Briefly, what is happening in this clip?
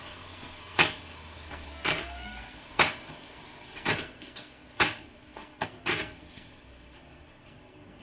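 Inside a Zhongtong LCK6113SHEVG city bus.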